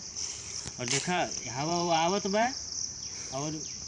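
A steady, high-pitched chorus of insects chirring without a break.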